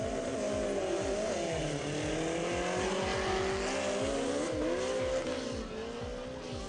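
Two small four-cylinder 4x4 engines, Suzuki Samurai-type, revving hard together as the trucks launch and accelerate away on a dirt drag strip. The pitch climbs and drops through the gear changes, and the sound fades near the end as they pull away.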